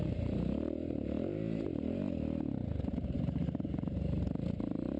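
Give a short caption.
Single-cylinder four-stroke dirt bike engine running loud and steady under throttle, heard up close from a camera mounted on the bike.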